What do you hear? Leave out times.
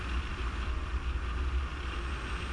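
Driving noise from a car-mounted camera set low on a moving car: heavy wind rumble on the microphone over steady tyre and road hiss, with a faint engine note rising and falling now and then.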